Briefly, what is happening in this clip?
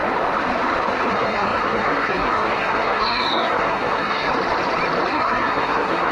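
Small mountain stream flowing steadily.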